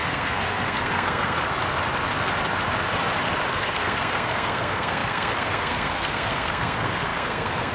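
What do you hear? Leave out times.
00 gauge model train of vans and wagons behind a Bachmann Class 25 diesel rolling along the track: a steady rushing rattle of small wheels on the rails, with a faint motor whine under it.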